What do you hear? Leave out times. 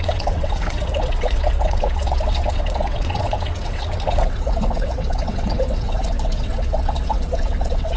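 Steady running, trickling water, unbroken, with many small crackles through it.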